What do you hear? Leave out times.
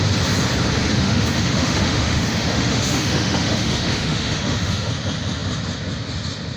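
Freight train tank cars rolling past on the rails, a steady rumble of wheels on track.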